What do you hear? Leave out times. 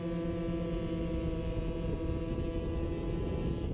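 50cc racing scooter engine held at high revs along a straight, its note steady, with wind rushing over the onboard microphone.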